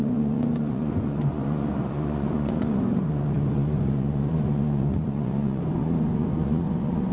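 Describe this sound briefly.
Mercedes-Benz E63 AMG S's twin-turbo V8 heard from inside the cabin, over tyre and road noise.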